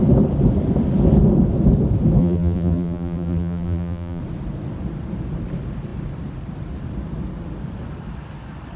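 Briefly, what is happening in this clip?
Rolling thunder.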